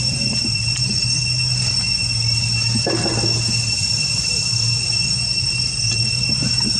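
Steady, high-pitched insect drone made of two unwavering tones, with a low hum underneath and a brief soft sound about three seconds in.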